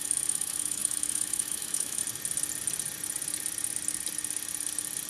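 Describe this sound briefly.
The Ultima Mudfox kinetic sculpture's motors and gear mechanism running.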